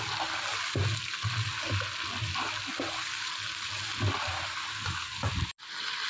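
Chicken, onions and garlic-ginger paste sizzling in hot ghee, with a slotted metal spoon scraping and knocking against the pan as it is stirred, a few separate strokes. The sound cuts out for an instant about five and a half seconds in.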